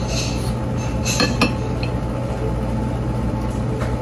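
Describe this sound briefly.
Light clinks of tableware at a dining table.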